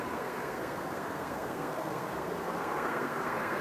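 Airbus A320 airliner's jet engines heard as a steady rushing noise while the aircraft rolls out on the runway after touchdown.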